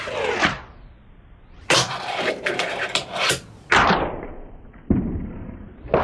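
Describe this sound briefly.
A fingerboard rolling across a desktop, with repeated sharp clacks as the tail pops and the board lands on its wheels, and short quieter gaps between attempts.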